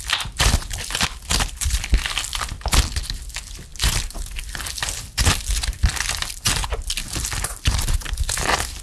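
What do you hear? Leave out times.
Soft clay coated in a thin shell of dried plaster being squeezed and torn apart by hand, the plaster crackling and crunching into flakes in a dense run of small sharp cracks.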